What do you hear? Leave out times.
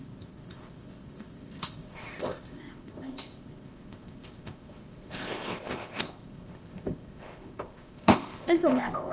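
Box cutter slicing through packing tape and cardboard on a shipping box, in short irregular scraping strokes with scattered clicks.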